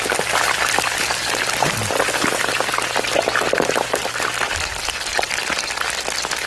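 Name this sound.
deep frying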